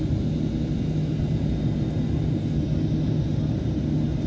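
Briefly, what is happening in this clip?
Steady cabin noise inside a jet airliner in flight: engine and airflow noise heard through the fuselage as a deep, even rumble with a few faint steady tones over it.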